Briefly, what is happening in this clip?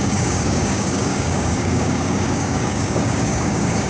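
A pressure washer spraying water on cars, a steady hiss over a low rumble.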